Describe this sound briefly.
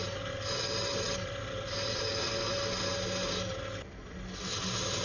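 Wood lathe running, with a turning tool cutting the spinning wood: a steady motor hum under a rough, rasping scrape.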